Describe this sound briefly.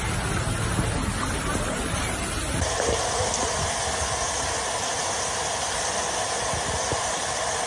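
Fast floodwater rushing through a street: a steady, loud rushing noise.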